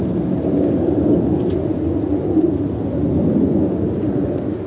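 Boeing 777-300ER's two GE90-115B turbofans at climb power, heard from the ground as a deep, steady rumble that fades slightly toward the end as the airliner climbs away.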